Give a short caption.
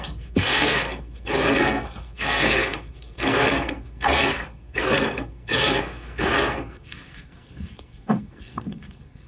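A newborn calico kitten, about a week old, mewing over and over in thin, pitched cries.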